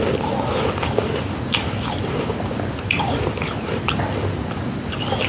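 A mouthful of flaky freezer frost being chewed, crunching steadily, with three sharper crunches about one and a half, three and four seconds in, the middle one the loudest.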